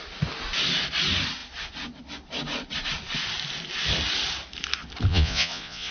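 Blueskin VP100 peel-and-stick membrane having its white backing liner pulled away and being rubbed flat onto plywood by hand. Stretches of hissy rubbing and peeling are broken by crackles of the liner, with a few soft knocks about two-thirds in.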